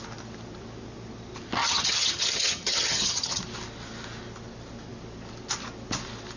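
A cut-out paper heart being folded, unfolded and slid across a stretched canvas under the hands: short bursts of crisp paper rustling with light taps, about one and a half seconds in and again near the end.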